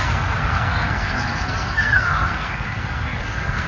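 Outdoor ambience with a steady low rumble and faint high chirping, and a bird's short falling whistle about two seconds in.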